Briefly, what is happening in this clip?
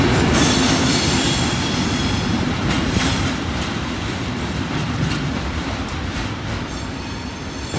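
Freight train wagons rolling past: a steady rumble, wheels clattering over rail joints, and short high-pitched wheel squeals now and then.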